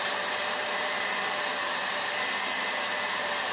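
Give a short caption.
KitchenAid Artisan tilt-head stand mixer running steadily, its wire whisk beating eggs and sugar in the steel bowl toward a pale foam. A constant whir with a steady whine, unchanging throughout.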